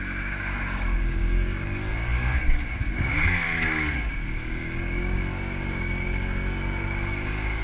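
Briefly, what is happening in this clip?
WSK 125's single-cylinder two-stroke engine, fitted with a Dellorto PHBG carburettor and CDI ignition, running under way with a heavy wind rumble on the microphone.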